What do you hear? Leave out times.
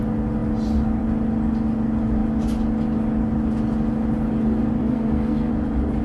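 SJ X2000 high-speed train running at speed, heard inside the carriage: a steady low rumble from the wheels on the track with a steady hum of several held tones, and a few faint ticks.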